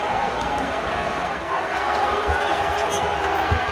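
Steady arena crowd noise with a basketball being dribbled on a hardwood court; a couple of dull low bounces stand out near the end.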